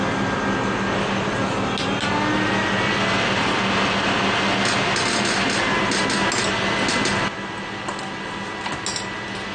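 Hot air rework station blowing steadily on a phone's CPU to reflow it, with a few sharp clicks of tools on the board. The airflow cuts off suddenly about seven and a half seconds in.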